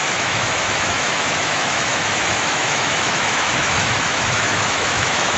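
Fast-flowing stream rushing over rocks: a steady, even hiss of running water.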